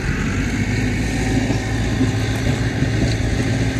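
Tractor engine running steadily with an even low hum.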